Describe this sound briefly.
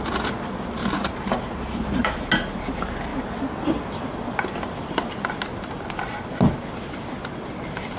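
Hand carving tool cutting and scraping a wooden skull in small, irregular strokes, soft clicks and scrapes.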